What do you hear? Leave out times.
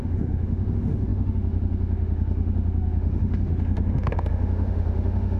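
Yamaha Ténéré motorcycle engine ticking over at low speed with a steady, even pulse, not revving, as the bike rolls slowly to a stop in traffic.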